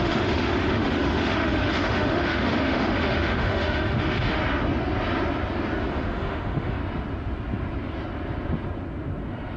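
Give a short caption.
Airbus A380-861's four Engine Alliance GP7200 turbofans at takeoff thrust as the airliner climbs out past.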